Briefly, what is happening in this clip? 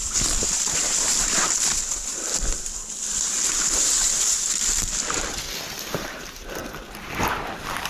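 Footsteps and brush rustling and crackling as a person pushes through thick woodland undergrowth.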